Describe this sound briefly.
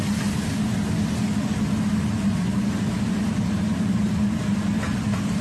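Commercial wok stove running at high flame, a loud, steady low rumble of gas burner and blower that does not change.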